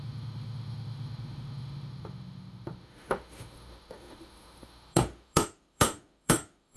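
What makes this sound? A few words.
hammer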